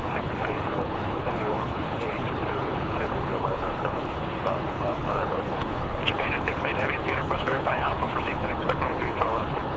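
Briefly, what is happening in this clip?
Steady cockpit noise of a Cessna Citation 501 business jet in flight: the hum of its turbofan engines and airflow around the cabin, unchanging in level.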